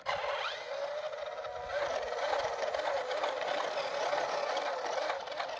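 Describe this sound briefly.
Electric drive motors of a homemade 4x4 remote-control pickup whining under load as it drives through sand, the pitch wavering up and down with throttle and load.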